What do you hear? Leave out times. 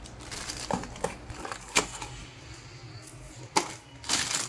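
Unboxing handling: a cardboard box and its contents are knocked and tapped with scattered sharp clicks.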